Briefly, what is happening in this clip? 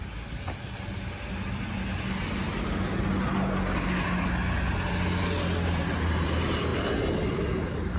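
Road traffic passing close by.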